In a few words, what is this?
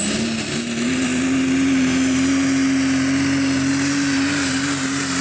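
diesel truck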